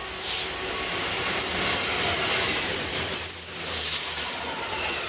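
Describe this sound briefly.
Freight train of tank wagons passing at speed close by on the near track.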